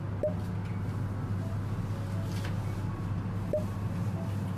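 Steady low hum of a passenger lift car in motion, with two sharp clicks, one about half a second in and another about three seconds later.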